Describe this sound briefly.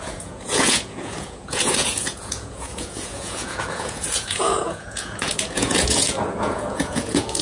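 Scissors cutting and snipping through packing tape and plastic wrap on a cardboard parcel, in a series of short separate crinkling, tearing strokes.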